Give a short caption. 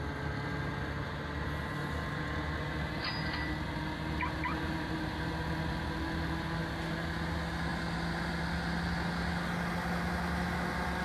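Western Scientific Silencer H-103NA centrifuge running.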